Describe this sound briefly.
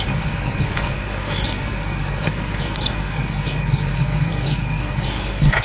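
Blue tit nestlings in a nest box.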